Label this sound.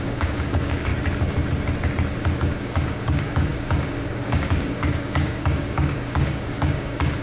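keyboard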